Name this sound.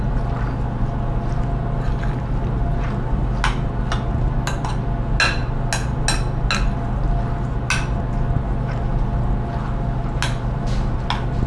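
spoon and bowl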